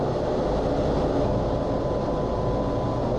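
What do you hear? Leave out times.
Laser cutter running while it cuts plywood: a steady machine noise of its fans and air assist, with a few steady humming tones.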